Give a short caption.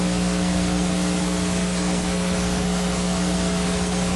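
Steady electrical mains hum with a stack of higher overtones over an even hiss; no game or crowd sound comes through.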